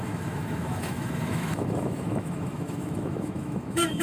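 Auto-rickshaw engine and road noise rumbling steadily, heard from inside the open cabin while riding. About four seconds in, a horn gives two short toots.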